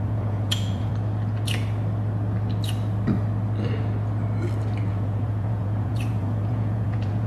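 A person sipping a mango drink from a glass bottle: a handful of short, wet sips, swallows and lip smacks, spaced a second or more apart, over a steady low hum.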